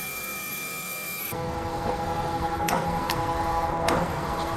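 Petrol pump dispensing fuel into a car: a steady mechanical hum with several held tones. The sound changes abruptly about one and a half seconds in. A few sharp clicks follow.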